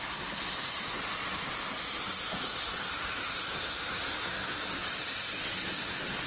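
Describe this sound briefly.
Steady hiss of steam escaping from under and between the coaches of a slowly passing steam-hauled train, with the wheels clicking over the rail joints.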